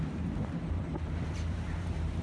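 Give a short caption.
Boat engine running with a steady low drone, with wind buffeting the microphone and short spells of hiss.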